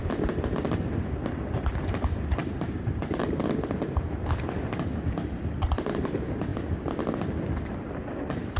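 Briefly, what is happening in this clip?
Fireworks display: aerial shells bursting one after another in a dense, unbroken run of bangs and sharp cracks.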